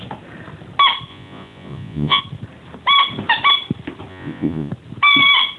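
Squeaky dog toy squeaking over and over as a golden retriever puppy chews it: about eight short squeaks of the same pitch, one held longer about five seconds in, with soft chewing and scuffling between them.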